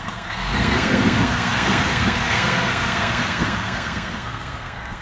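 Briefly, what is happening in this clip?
Diesel semi tractor's engine idling steadily.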